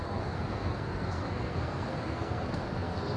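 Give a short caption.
Steady rural outdoor background hiss with a few faint, brief bird chirps scattered through it.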